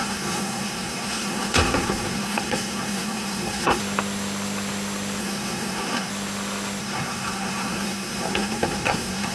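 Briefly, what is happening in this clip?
AWA Radiola 467MA four-valve mantel radio switched on and giving a steady low hum, with hardly any station coming through. A few sharp clicks cut in.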